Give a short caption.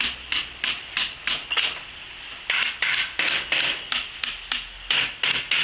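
Wood-carving chisel struck with a small hammer as it cuts into a carved wooden piece.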